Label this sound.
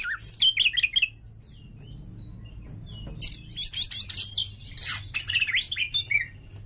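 magpie-robin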